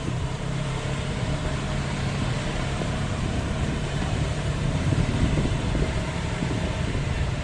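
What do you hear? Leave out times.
Steady low road rumble while riding a bicycle: wind on the microphone mixed with passing motor traffic, with a faint engine hum throughout.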